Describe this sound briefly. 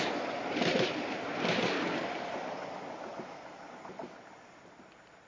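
Electric tram passing by.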